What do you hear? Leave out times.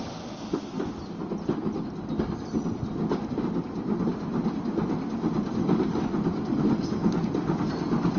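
Heritage railway train running along the track, its wheels clicking over the rail joints.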